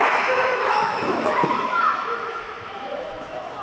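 Many boys shouting and calling out in a large echoing indoor court, with a few sharp thuds of a ball about a second in. The voices are loudest at first and ease off after about two seconds.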